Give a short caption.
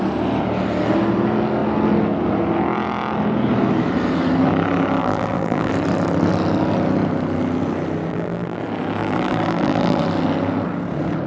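Inside a Ford Crown Victoria race car, its V8 running hard at racing speed, loud with a heavy low rumble.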